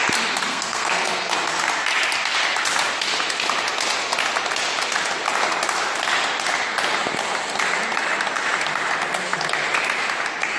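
Applause: a group of people clapping their hands, steady and dense, tailing off near the end.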